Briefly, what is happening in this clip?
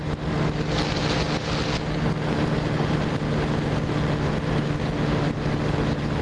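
Small aircraft's engine droning steadily in cruise, heard from on board with wind rushing over the microphone.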